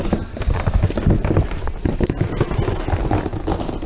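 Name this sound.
cardboard box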